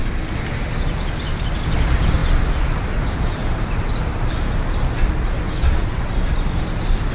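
Outdoor park ambience: a steady rumble of wind on the microphone, with small birds chirping faintly now and then.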